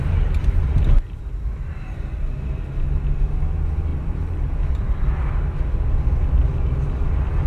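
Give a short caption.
Car driving on a town road, a steady low rumble of engine and tyre noise heard from inside the cabin through a dashcam's built-in microphone, with a few brief swells of louder noise.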